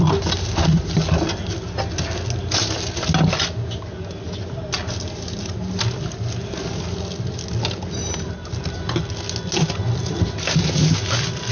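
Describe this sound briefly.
Clear plastic wrap being crinkled, pulled and torn off a cardboard box by hand: irregular crackling rustles, with louder crackles now and then.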